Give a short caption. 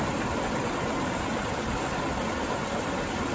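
Yongwon SP300 Super cone crusher (M type) running at 1050 rpm and crushing rock fed into its bowl, heard together with the plant's feed conveyor: a loud, steady mechanical din with no let-up.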